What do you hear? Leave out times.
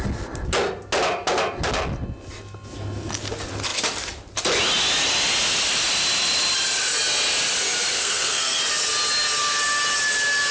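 Metal clanking and knocking as a piece is set in the saw.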